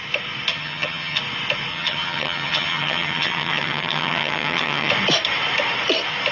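A car's indicator relay ticking steadily, about three clicks a second, over the hum of tyres and road noise inside the cabin, which slowly grows louder.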